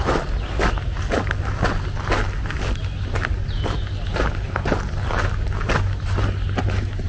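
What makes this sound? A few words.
footsteps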